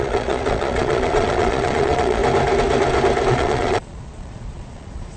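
Electric sewing machine running at a steady speed, stitching a seam in black t-shirt knit, with a rapid, even needle rhythm. It starts just after the beginning and stops abruptly about three and a half seconds in, leaving only faint room tone.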